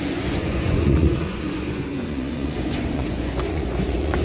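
Steady hum of a distant engine running under outdoor street noise.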